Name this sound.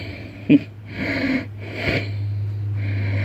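breathing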